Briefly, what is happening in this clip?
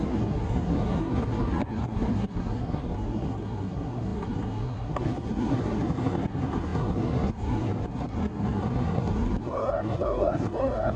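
Wind rushing over the microphone of a hang glider in flight, loud and steady with constant buffeting.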